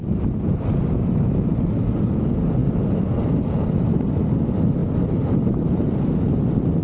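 Steady low wind rumble on the microphone while riding a Vespa GTV 300 scooter.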